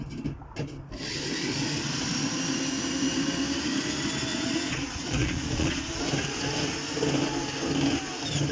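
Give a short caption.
Cordless drill with a 10 mm twist bit widening a pilot hole through the sheet-metal wall of a Weber chimney starter.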